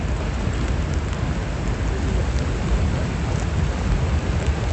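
Train of vintage R33 and R36 Redbird subway cars approaching along an elevated steel track: a steady low rumble with a hiss over it, slowly getting louder.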